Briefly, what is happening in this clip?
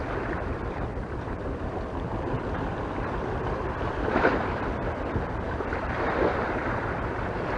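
Sea waves washing and splashing against a rock sea embankment, with a few sharper splashes. A steady low hum runs beneath.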